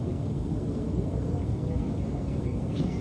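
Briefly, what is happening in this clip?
Birds chirping in a string of short high notes over a steady low rumble.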